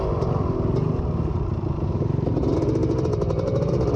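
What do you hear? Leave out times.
Honda ATC250R three-wheeler's two-stroke single-cylinder engine running at part throttle, its pitch rising and falling as the rider eases along at low speed.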